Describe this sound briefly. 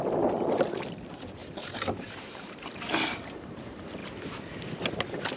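Water and wind noise aboard a small boat at sea, with scattered sharp knocks and clicks of things being handled on board.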